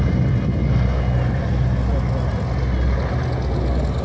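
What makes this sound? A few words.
airplane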